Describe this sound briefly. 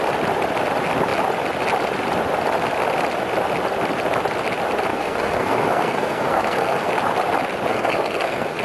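Steady rushing noise of a mountain bike coasting fast downhill on asphalt: wind over the microphone and tyres rolling on the road.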